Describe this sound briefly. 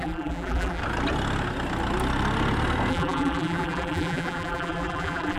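Kubota tractor's diesel engine running under load while its rotary tiller works the soil, the engine speed swinging up and down.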